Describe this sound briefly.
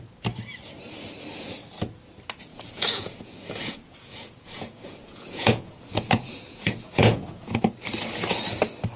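Irregular clicks and knocks of metal parts as the greased barrel assembly of a Makita HR5001C rotary hammer is worked by hand into its cast aluminium gear housing.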